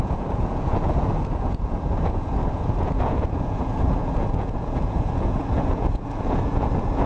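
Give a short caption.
Wind buffeting the camera microphone over a Yamaha MT-07's 689 cc parallel-twin engine running steadily at city speed, around 30 to 50 km/h.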